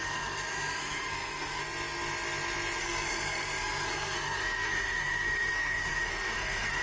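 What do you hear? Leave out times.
Automatic optical lens edger grinding the edge of a bifocal spectacle lens against its spinning wheel.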